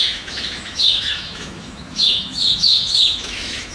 Oigny, France - Near the farm
Walking along the Seine river, we encountered this farm, early on the morning, where sparrows were singing and eating wheat grains.
30 July 2017, 07:50